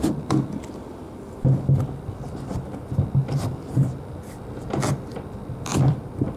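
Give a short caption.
Kitchen knife being forced into a whole, hard-skinned kabocha squash: irregular crunches and scrapes as the blade works through the tough rind and flesh, with sharp knocks as the squash and knife rock against the wooden cutting board.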